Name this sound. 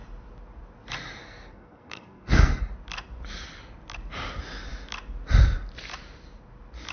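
bedding rustle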